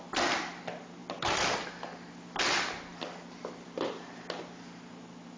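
A paperback book slammed against a childproof doorknob cover and the door: three loud smacks about a second apart, the middle one a quick double hit, then a few lighter knocks. It is a toddler using the book as a hammer to beat the knob cover.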